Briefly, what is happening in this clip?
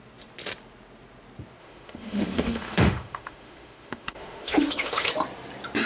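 A run of short, irregular knocks and bumps.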